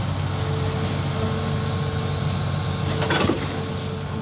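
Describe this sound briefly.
Hitachi Zaxis 210F amphibious excavator's diesel engine running under load, with its hydraulics whining as the bucket digs and swings riverbank mud.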